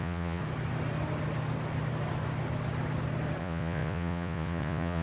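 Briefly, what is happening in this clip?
Steady low hum with an even rushing noise, the constant room noise of a large gym hall.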